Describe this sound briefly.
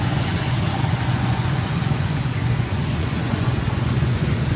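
Steady road traffic noise with a low rumble.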